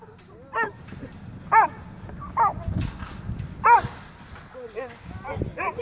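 A dog yipping and whining in short, high calls, about five of them spread across the span, each rising and then falling in pitch.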